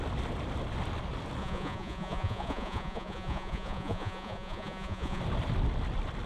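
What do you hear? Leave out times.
Wind buffeting the microphone over water rushing along the hull of a small sailboat under sail at about 6 knots, with no engine running. The wind rumble swells in a few louder gusts.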